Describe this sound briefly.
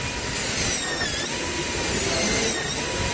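High-speed air-turbine dental handpiece whining as its bur cuts a model tooth.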